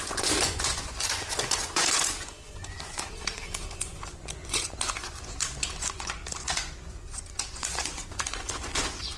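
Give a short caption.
Clear plastic blister pack of doll accessories crinkling and crackling as it is handled, in irregular clusters of sharp crackles.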